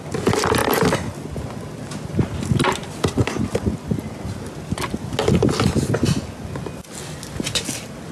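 Irregular knocks and clatters of fish being handled in a plastic cooler, with louder clusters about half a second in and again around the middle.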